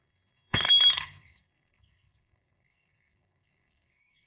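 One sharp metallic clink about a second in, ringing briefly, as steel bearing parts from a scroll compressor are knocked together.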